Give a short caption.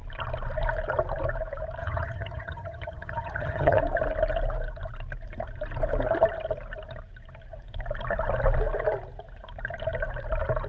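Water rushing and sloshing around a GoPro camera's waterproof housing, mounted underwater beneath a kayak, heard muffled through the case.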